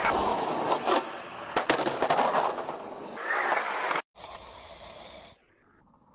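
Skateboard wheels rolling loudly over the concrete of an empty pool bowl, with several sharp clacks of the board striking the surface. The sound cuts off abruptly about four seconds in, leaving a much quieter background.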